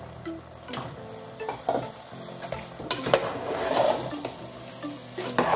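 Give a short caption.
A metal spoon stirring and mashing thick cooked jackfruit and coconut paste in an open pressure cooker, scraping and knocking against the pot's sides.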